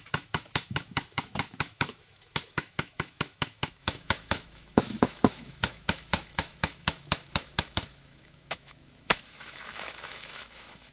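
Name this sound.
chopping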